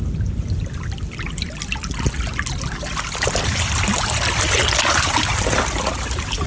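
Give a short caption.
Seawater rushing and trickling through a narrow channel between rocks on a rocky shore.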